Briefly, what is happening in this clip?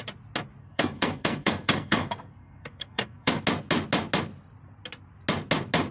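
Steel hammer rapping on a socket set over a new U-joint bearing cap, driving the cap into the driveshaft yoke, metal ringing on metal.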